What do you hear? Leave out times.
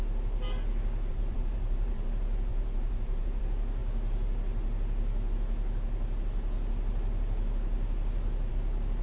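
Diesel engine of a KMB Alexander Dennis Enviro500 MMC double-decker bus idling steadily while the bus stands still, heard from inside the cabin as an even low hum and rumble.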